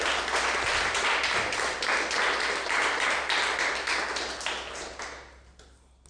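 Audience applauding, many hands clapping at once, the applause dying away about five and a half seconds in.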